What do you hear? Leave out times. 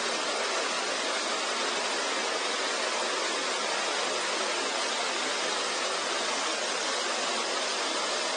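Mitō Ōtaki, a tall mountain waterfall, pouring onto rock in a steady, loud rush of water.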